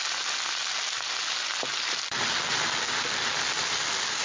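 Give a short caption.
Lemongrass, garlic, chillies and pieces of shark stir-frying in a wok.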